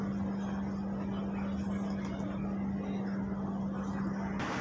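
Steady low drone of the ferry's engines, a constant hum over a rushing noise. Near the end the hum stops suddenly and a brighter hiss takes over.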